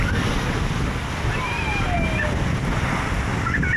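Sea waves breaking and washing among the rocks of a breakwater, with wind rumbling steadily on the microphone.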